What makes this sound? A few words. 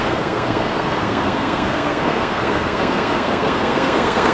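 rushing noise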